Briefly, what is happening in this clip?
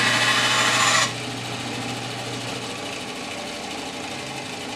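Bandsaw cutting wood in two passes.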